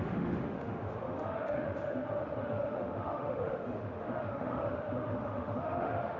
football league first division match between hertha bsc berlin and fc köln (cologne), begin of the second half, hertha fan chants. the match ended 0:0.
the city, the country & me: april 18, 2015